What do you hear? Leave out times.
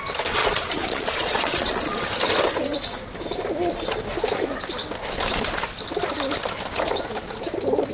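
Domestic pigeons cooing over and over in low, short phrases while bathing in a tub of water. Several sudden bursts of wing flapping and splashing come through.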